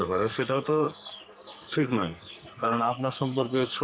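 Only speech: a man talking in Bengali, with two short pauses.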